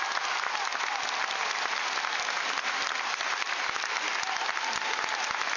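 Large audience applauding steadily, a dense wash of many overlapping hand claps.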